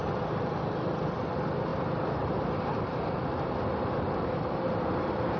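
Suzuki Smash 115 motorcycle's single-cylinder four-stroke engine running at a steady cruise, mixed with wind and road noise, heard from on board.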